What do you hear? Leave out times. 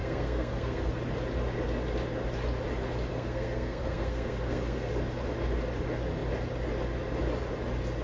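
Steady mechanical hum with a constant whooshing noise, and a few light clicks.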